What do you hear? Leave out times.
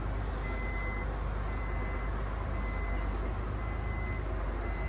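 Heavy construction machine reversing, its backup alarm beeping at an even pace over a steady diesel engine rumble.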